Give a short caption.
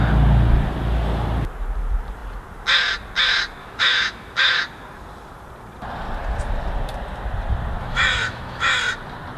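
A crow cawing.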